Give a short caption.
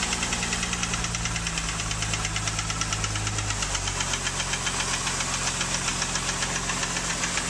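MerCruiser 4.3LX GEN+ V6 boat engine running just after starting.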